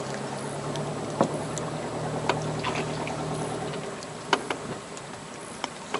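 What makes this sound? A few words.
knocks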